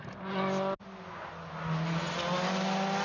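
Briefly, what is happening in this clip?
A World Rally Car's turbocharged four-cylinder engine at full throttle, its revs climbing and dropping back over and over as it shifts through the gears and eases for corners, swelling louder and fading several times.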